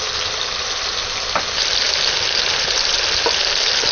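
Mustard oil sizzling steadily in a pan of frying tomatoes, a little louder from about two seconds in. A few light clicks of a spoon stirring ground mustard paste with water in a clay bowl.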